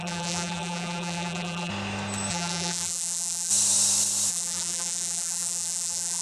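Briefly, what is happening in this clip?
Wood lathe running with a steady hum while a spinning segmented utile bowl is worked with abrasive paper and turning tools.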